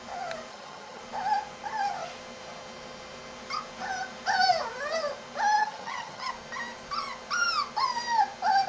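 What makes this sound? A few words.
puppy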